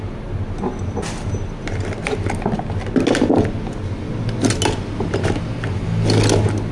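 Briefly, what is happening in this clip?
Small hard objects, metal and plastic, clicking and clinking against each other as a hand rummages through a case of old junk.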